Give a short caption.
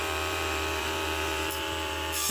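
Homemade disc sander driven by a 775 DC motor, running with a steady whine.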